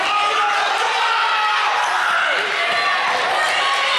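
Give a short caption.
Basketball game in a gymnasium: a ball dribbling and bouncing on the hardwood floor, with players and spectators calling out throughout.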